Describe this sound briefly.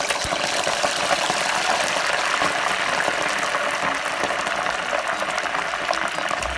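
Pieces of boiled goat meat deep-frying in hot coconut oil in a deep pot: a loud, dense, crackling sizzle as the oil bubbles hard around the wet meat.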